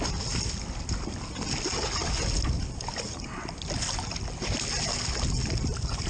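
Water splashing and sloshing close against a kayak, with scattered short splashes over a low rumble of wind on the microphone.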